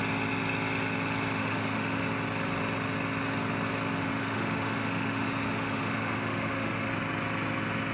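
Engines of floating gold suction dredges running steadily, a constant drone that holds one pitch throughout.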